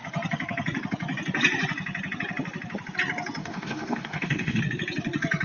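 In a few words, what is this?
tractor engine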